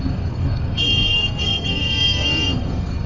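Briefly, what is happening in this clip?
Low steady engine hum of an idling vehicle, heard from inside it, with road traffic around.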